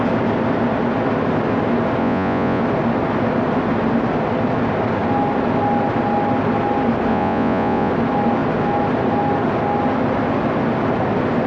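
A ship's diesel generator running, a loud steady machinery din with a low hum underneath. In the middle, a thin beep repeats about twice a second for several seconds.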